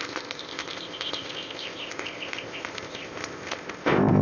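Scattered sharp crackles with a quick, high, descending bird-like trill over the first three seconds, then a loud rumbling burst, like a blast, starting about four seconds in.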